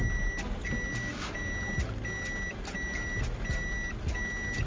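Reverse warning buzzer of a Daihatsu Hijet Cargo van beeping inside the cabin as it backs into a parking space: a steady high beep about half a second long, repeating roughly every 0.7 s, with a low rumble from the van underneath.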